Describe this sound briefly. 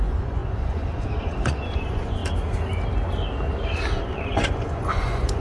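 Plastic one-time-use bumper clips on a BMW E46 being snapped out with pliers. A few sharp clicks and snaps come at scattered moments over a steady low rumble.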